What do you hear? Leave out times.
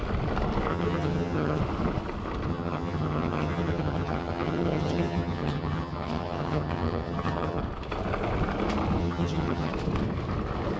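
Wind rushing over the microphone and mountain bike tyres rolling over a rough trail while riding: a steady noise with scattered knocks and rattles from the bike.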